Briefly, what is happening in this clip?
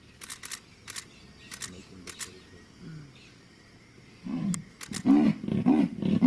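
A female leopard gives her sawing call, the leopard's roar.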